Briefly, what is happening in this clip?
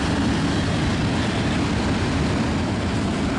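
Freight cars of a mixed manifest train rolling past, steel wheels clattering on the rails in a loud, steady stream.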